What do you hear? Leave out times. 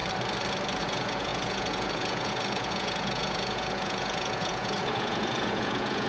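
Metal lathe running steadily, spinning a steel vise handle in its chuck while abrasive paper is pressed against the ball end to polish it, adding a hiss over the machine's steady hum.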